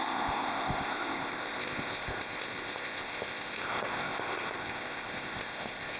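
A steady hiss of outdoor noise, with a few sharp clicks about three and a half to four and a half seconds in and again near the end.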